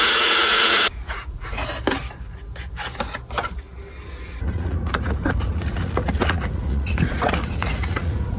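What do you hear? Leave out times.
Ryobi cordless drill driving a screw into a 3D-printed plastic part.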